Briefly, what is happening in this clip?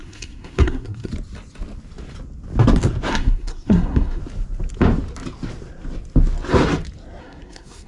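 Irregular footsteps and thuds on wooden attic joists as a person steps from joist to joist, with scattered knocks throughout.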